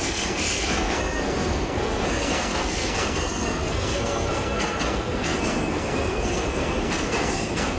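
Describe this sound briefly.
R160B subway train pulling out of the station and running past at rising speed: a steady rumble of the cars with rapid clicks of wheels over rail joints, and high wheel squeal that comes and goes.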